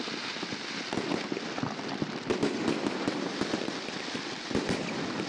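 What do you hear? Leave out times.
Large fireworks display going off without pause: many shell bursts and crackles overlapping, with sharper bangs standing out now and then.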